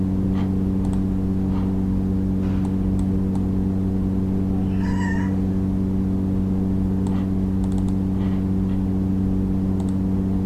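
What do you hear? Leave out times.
A steady low electrical hum, with scattered soft clicks of a computer mouse and keyboard as the program is operated.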